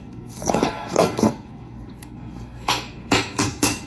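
Plastic squeeze bottle being handled and squeezed: two short noisy sounds about a second in, then four sharp clicks in quick succession near the end.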